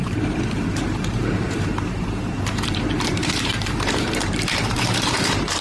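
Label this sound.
plastic bag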